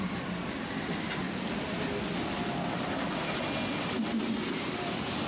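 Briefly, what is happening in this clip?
Steady rain on a city street.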